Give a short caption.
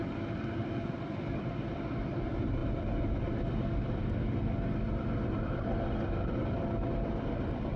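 CN diesel helper locomotives pushing at the rear of a heavy freight train, their engines working hard up the grade. A steady, deep rumble with a few held tones.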